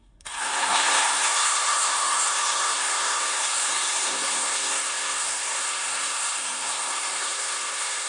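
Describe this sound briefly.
Florabest 40-volt battery chainsaw spinning up with a quick rising whine and cutting through wet, freshly felled branch wood.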